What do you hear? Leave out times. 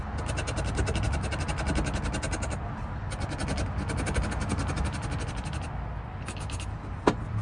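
A wooden axe handle sanded by hand with sandpaper, a continuous scratchy rubbing, as its old surface is taken back during restoration. A few short sharp knocks cut through it.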